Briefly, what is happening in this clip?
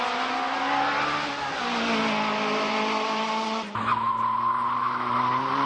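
Group N 1300–1600 cc racing hatchback engines running at high revs, the pitch climbing and falling as the drivers change gear and lift for the hairpin.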